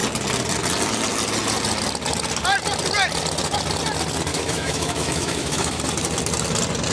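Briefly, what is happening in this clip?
Drag-race car engines idling with a steady low rumble, crowd voices over it.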